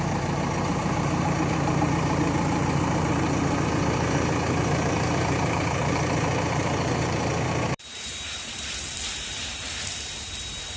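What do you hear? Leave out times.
JCB 3DX backhoe loader's diesel engine idling steadily.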